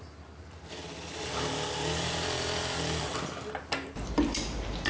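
Industrial sewing machine running and stitching a seam along an invisible zip. It starts about a second in, runs steadily for about two and a half seconds and stops. A few clicks and fabric handling follow as the work is pulled from under the presser foot.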